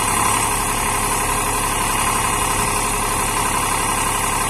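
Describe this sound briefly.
Eicher farm tractor's diesel engine running at a steady speed while its rear-mounted agriBULL backhoe digs soil, with a faint brief knock now and then.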